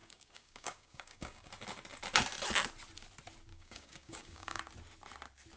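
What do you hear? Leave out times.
Packing tape being torn and peeled off a cardboard box, with the cardboard crinkling and scraping as it is handled.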